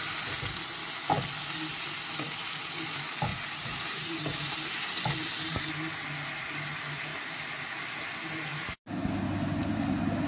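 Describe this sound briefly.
Food sizzling in hot oil in a frying pan, with a spatula clicking against the pan several times.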